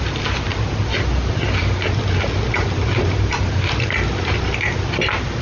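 Close chewing of a mouthful of burger with a ground-seafood patty: irregular crunching clicks, several a second, as bits of crab shell left in the patty break between the teeth.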